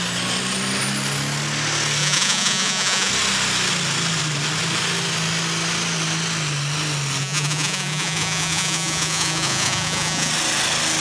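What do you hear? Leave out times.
Limited Pro Stock John Deere pulling tractor's turbocharged diesel running flat out under full load as it drags the pulling sled.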